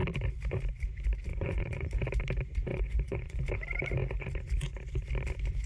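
Handheld camera microphone jostled while walking a forest trail: a heavy, uneven low rumble with irregular knocks from footsteps and handling, and a brief chirp about four seconds in.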